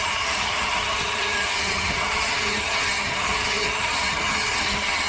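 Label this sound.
router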